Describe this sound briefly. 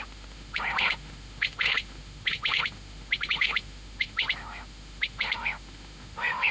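Quail calling over and over.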